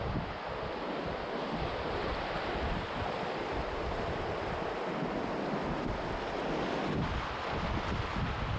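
Steady rush of river water through shallow rapids, mixed with wind buffeting the microphone in gusty low rumbles.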